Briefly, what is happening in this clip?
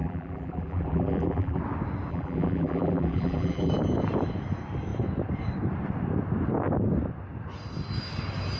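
BNSF intermodal freight train passing close by.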